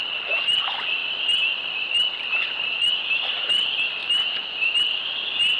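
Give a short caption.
A dense chorus of frogs calling together as a steady, shrill massed trilling.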